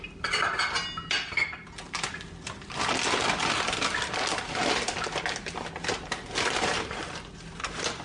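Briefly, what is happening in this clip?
Paper flour bag crinkling and rustling as all-purpose flour is scooped out with a metal measuring cup, with light metal clinks.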